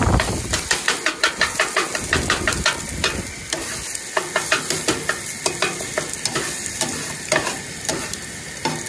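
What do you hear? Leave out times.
Scrambled eggs and hot dogs sizzling in a nonstick frying pan on a camp stove, with a silicone spatula scraping and tapping against the pan again and again as the food is stirred.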